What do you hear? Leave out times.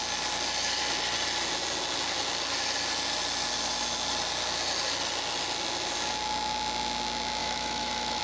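Porter-Cable stationary belt-and-disc sander switched on and running with a steady whine while the steel axe head is ground against its belt.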